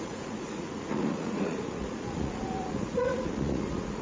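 Short vehicle horn toots over steady background noise: a brief single tone a little under halfway through and a short, fuller honk about three quarters of the way in.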